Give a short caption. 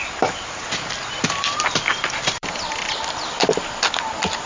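Wooden pestle knocking in a wooden mortar as ingredients are pounded.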